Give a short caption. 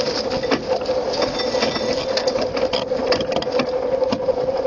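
A steady mechanical hum with scattered clicks and rattles.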